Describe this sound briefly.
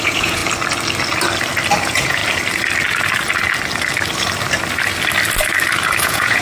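Chicken wings deep-frying in hot oil in a steel wok: a steady sizzle and crackle, with a few sharp clicks.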